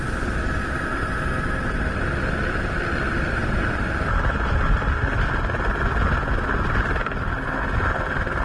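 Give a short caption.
Helicopter's turbine and rotor running steadily at close range: a constant high whine over a low rotor rumble.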